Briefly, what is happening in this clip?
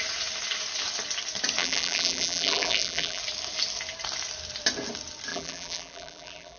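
Hot oil sizzling and crackling in a metal wok as the last fried katla fish pieces are scooped out with a spatula, scraping on the pan.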